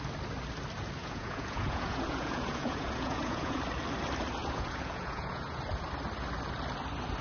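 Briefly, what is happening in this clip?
Small stream of water running over rocks.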